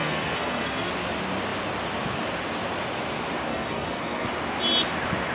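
Steady hiss of outdoor background noise, with a brief high chirp about five seconds in.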